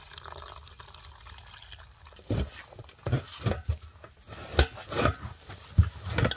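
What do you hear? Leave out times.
Hands mixing a wet spice marinade of masala powders, salt and lemon into whole baby stingrays.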